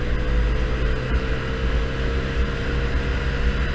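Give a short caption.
A Yamaha Zuma 50cc scooter's small engine running steadily at cruising speed, heard over heavy wind rumble on the microphone.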